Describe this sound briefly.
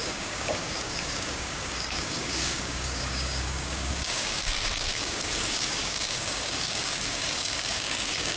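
Outdoor ambience with insects.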